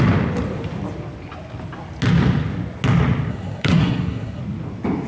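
A basketball bouncing on a hardwood gym floor: five separate bounces at uneven spacing, each echoing through the gym.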